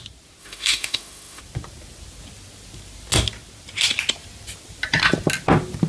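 Spring-loaded desoldering pump (solder sucker) firing with a sharp snap right at the start and again about three seconds later, sucking molten solder off a circuit-board joint. Lighter clicks and knocks of the tools being handled on the workbench come in between, bunched near the end.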